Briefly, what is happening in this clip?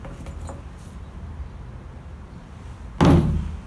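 Hammer driving layout nails into a wooden workbench to pin down a paper pattern.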